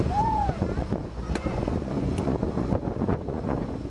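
Wind buffeting the microphone over the low rumble of a moving hayride wagon, with two brief sharp clicks in the middle and a short voice early on.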